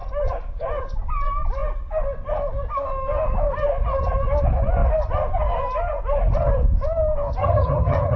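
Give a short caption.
Several rabbit-hunting dogs baying together in a dense, continuous chorus.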